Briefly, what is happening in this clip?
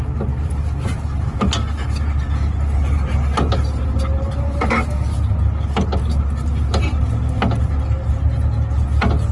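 Scattered metallic clicks and taps from hand-threading brake caliper bolts and handling the caliper and tools, over a steady low hum.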